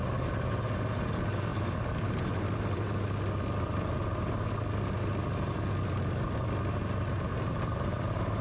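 1978 John Deere Liquifire snowmobile's two-stroke engine running at a steady cruise, heard from the rider's seat. It holds an even pitch with no clear revving up or down.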